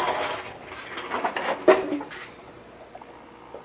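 Hands handling the disassembled lens and small tools: a short burst of rustling, then scraping and clicking with one sharp click about two seconds in, and faint ticks after.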